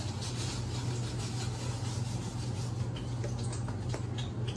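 Steady low hum and hiss at the stove, with a few light clicks and taps of cookware being handled.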